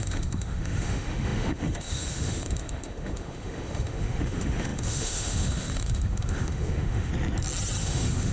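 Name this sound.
fishing reel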